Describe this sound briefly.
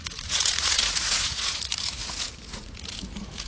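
Dry fallen leaves crunching and rustling as they are trodden on, in irregular bursts.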